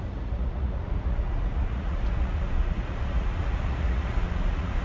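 Steady rushing noise on the flight deck of an Airbus A350 in cruise flight, heaviest in the low end.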